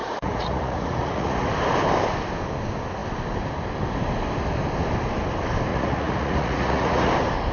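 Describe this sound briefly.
Ocean surf breaking on a beach.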